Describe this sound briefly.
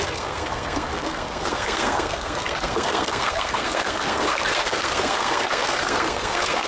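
Lake water lapping gently at a gravel shore.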